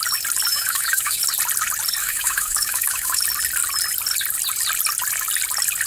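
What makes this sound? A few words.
stream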